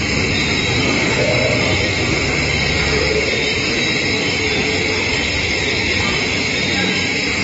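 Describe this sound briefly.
Steady background hiss.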